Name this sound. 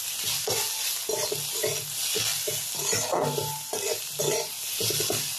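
stir-frying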